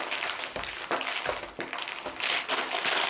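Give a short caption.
Wrapping paper crinkling and tearing as a Siberian husky rips open a wrapped present with its teeth and paws, in uneven bursts of rustling.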